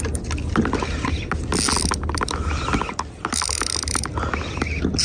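Shimano Stradic 5000XG spinning reel clicking and ticking as it is cranked against a large hooked fish. Short bursts of high hiss come about two seconds in, about four seconds in, and near the end.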